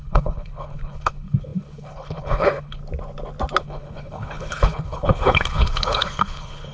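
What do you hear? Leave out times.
Water sloshing and gurgling around an action camera dipped in and out of the water, starting with a splash, with many sharp knocks and clicks as it bumps about. Under it runs a steady low engine hum.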